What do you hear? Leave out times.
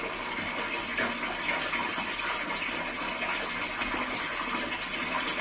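Steady running water while long hair is lathered with shampoo.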